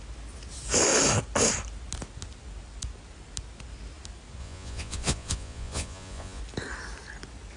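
A short hissing rush of noise about a second in, then scattered small clicks and taps of small objects being handled.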